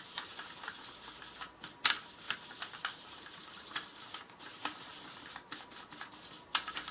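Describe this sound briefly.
Paint being stirred in an aluminium foil dish: a small tool scraping and rubbing against the foil, with many small clicks.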